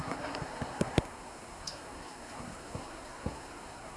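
Scattered light knocks and taps, about ten in all and irregularly spaced, the sharpest about a second in, over a steady low hum of room noise.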